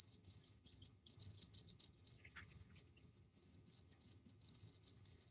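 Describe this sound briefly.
Male two-spotted crickets chirping their mating call, fast pulsed trills in a high pitch.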